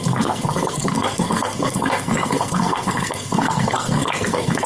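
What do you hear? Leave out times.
Aquarium bubbler gurgling in the tank water: a continuous, rapid, irregular bubbling.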